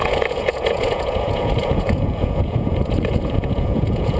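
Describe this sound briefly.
A bicycle in motion, heard from a camera mounted on the bike: steady rumble of tyres on the road, with frequent short knocks and rattles as it goes over bumps.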